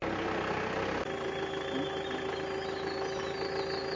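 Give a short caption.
A vehicle engine idling steadily.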